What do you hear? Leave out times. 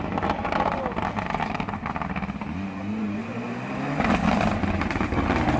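Mitsubishi Lancer Evolution rally car's turbocharged four-cylinder engine revving hard on a gravel stage, with gravel spraying and crackling under the tyres.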